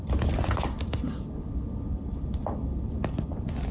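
Glossy brochure pages rustling as they are turned over for about the first second and a half, followed by a few faint ticks and taps.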